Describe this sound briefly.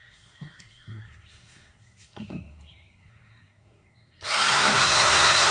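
A few light knocks.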